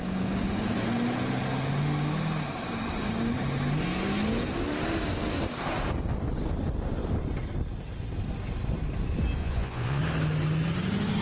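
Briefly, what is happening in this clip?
Duramax LBZ 6.6-litre V8 turbodiesel in a Chevrolet Silverado with a 5-inch turbo-back exhaust and no muffler, accelerating hard: the engine note climbs in steps, revving up through the gears.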